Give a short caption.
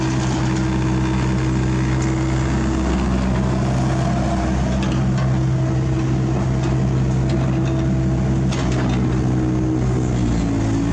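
Kobelco SK50 mini excavator's diesel engine running steadily under hydraulic load while it digs and swings.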